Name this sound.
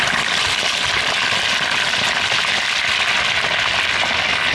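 frying food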